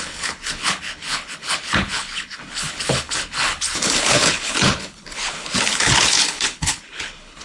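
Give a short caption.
Wooden boards being handled and worked: a busy, irregular run of knocks, clicks and scraping.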